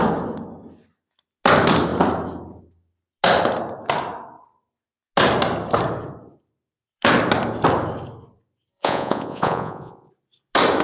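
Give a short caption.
Strikes landing on hand-held focus pads in quick combinations.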